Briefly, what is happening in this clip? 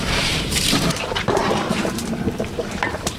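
Soaked rice being tipped from an aluminium basin into a big pot of boiling spiced water for biryani.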